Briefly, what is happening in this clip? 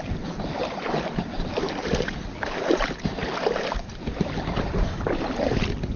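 Seawater sloshing and splashing irregularly in shallow water, with no voices.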